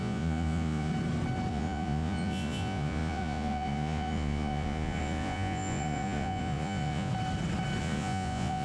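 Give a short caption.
Railroad level-crossing warning alarm sounding one steady, unbroken tone, over a constant low rumble from waiting traffic and rail traffic.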